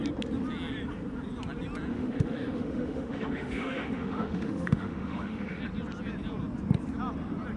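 Players shouting and calling to each other across a football pitch, with a steady low rumble underneath and a few sharp thuds.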